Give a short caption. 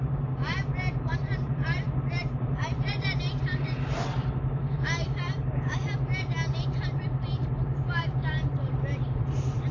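Steady low drone of a Nissan Xterra's engine and tyres at highway speed, heard inside the cabin.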